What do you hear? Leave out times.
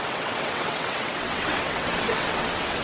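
Steady rushing of surf on a beach at night: an even wash of noise without separate wave crashes.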